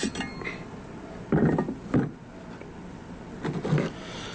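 Knocks and clunks of small engine parts being handled and set down: a heavier thump about one and a half seconds in, a sharp knock just after it, and a few lighter taps near the end.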